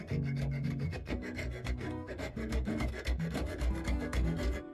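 Steel repair patch being hand-filed in a bench vise: fast, continuous rasping strokes of the file on the metal edge, stopping abruptly just before the end.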